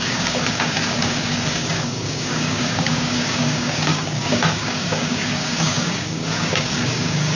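Pancake batter sizzling in a frying pan, a steady hiss, with a few sharp clicks scattered through it.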